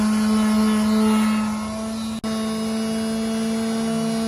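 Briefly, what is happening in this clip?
Electric palm sander running steadily with a constant hum, its pad sanding dried filler flat on a painted wooden bed top.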